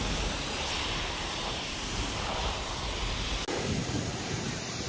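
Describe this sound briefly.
Self-serve car wash high-pressure spray wand blasting water onto a car: a steady rushing spray that changes abruptly in level and tone a few times.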